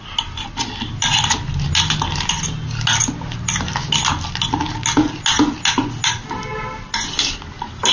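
Wire whisk beating gram-flour batter in a steel bowl: irregular clinks and taps of the wires against the metal.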